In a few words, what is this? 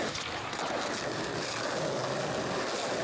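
skateboard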